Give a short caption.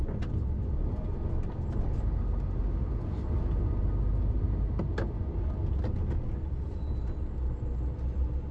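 Articulated lorry's diesel engine and tyres running at low speed, a steady low rumble, with a few light knocks or rattles scattered through it.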